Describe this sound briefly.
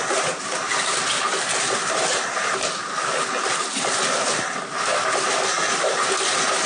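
Small electric motor of a battery-powered cat toy whirring steadily under its round fabric cover, with scattered light clicks and rustles.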